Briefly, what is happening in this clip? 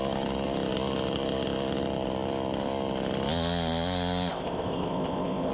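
Gasoline two-stroke chainsaw engine running steadily, held in hand.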